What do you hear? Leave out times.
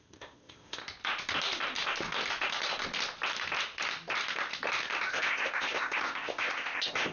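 Audience clapping: a brief hush after the poem's last line.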